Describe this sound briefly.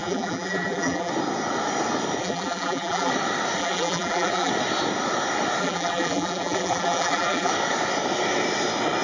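Boeing 757 jet engines running at taxi power as the airliner rolls past close by: a steady rumble with a high whine made of several steady tones.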